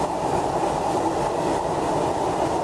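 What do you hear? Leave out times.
Freight train of Eas open wagons, headed by a class 131 twin electric locomotive, passing close by.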